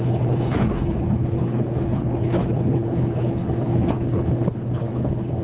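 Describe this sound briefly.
JR Shikoku 8000 series electric train heard from inside the car as it pulls away: a steady low hum with a few sharp clicks.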